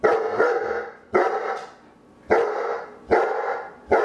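German Shepherd barking repeatedly: five loud bursts of barks, roughly one a second.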